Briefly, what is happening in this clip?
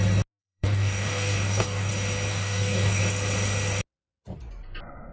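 Circular saw motor running at speed.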